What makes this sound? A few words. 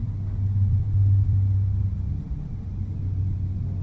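hum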